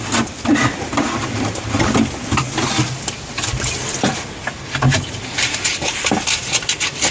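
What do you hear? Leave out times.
Dry twigs and brushwood snapping and rustling as they are handled and laid for a fire: a scatter of irregular small cracks and clicks.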